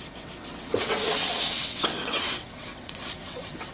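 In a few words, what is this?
pencil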